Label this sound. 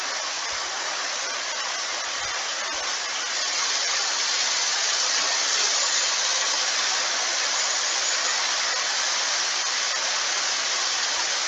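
background hiss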